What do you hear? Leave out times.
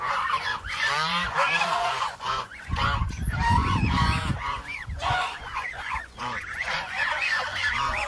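A flock of white domestic waterfowl calling continuously at feeding time, many calls overlapping without a break.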